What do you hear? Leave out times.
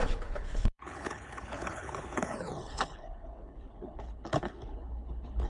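Skateboard wheels rolling on concrete, broken by the sharp clacks of tail pops and board landings, several over the stretch.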